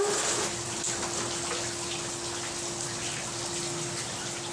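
Steady background hiss like running water, with a steady low hum under it. Just after the start comes a short scrape, then a click about a second in, as a person gets up from a patio chair.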